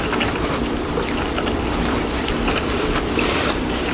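Close-miked chewing of a chicken wing, with faint mouth clicks, and a brief rustle of a paper napkin about three and a half seconds in.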